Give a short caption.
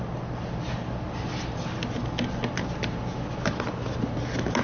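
Hands handling the plastic side trim of a suspension seat's backrest.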